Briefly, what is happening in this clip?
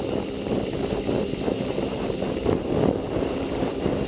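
Sea-Doo personal watercraft engine running steadily under way, with frequent irregular thumps throughout.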